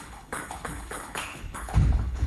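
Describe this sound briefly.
Table tennis rallies: the ball clicks off the bats and bounces on the table in quick alternation, many strikes throughout. A few heavier low thuds stand out among them.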